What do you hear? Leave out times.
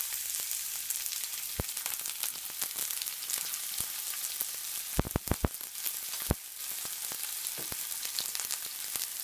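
Chopped onion frying in hot oil in a nonstick pan.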